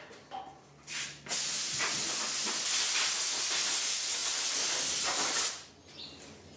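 Compressed air hissing from a hand-held air gun on a shop air hose, one continuous blast of about four seconds that cuts off suddenly, after a few short knocks of handling.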